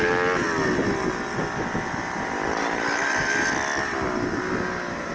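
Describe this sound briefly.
Honda Sonic 125 motorcycle with a swapped-in 150cc single-cylinder engine at full throttle, its pitch climbing steeply and falling back several times as it accelerates and comes off the throttle. Wind buffets the microphone.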